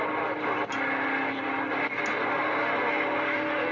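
Static and band noise from a Galaxy CB radio's speaker, with a steady tone and faint warbling signals running through it. Two short sharp clicks come about one and two seconds in.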